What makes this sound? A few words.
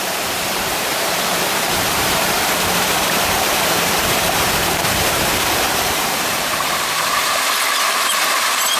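stream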